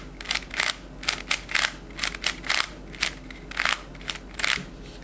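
Plastic layers of a Cube4You 3x3x5 cuboid puzzle clicking as they are turned through a move sequence. There are about a dozen sharp clicks, a few each second, unevenly spaced.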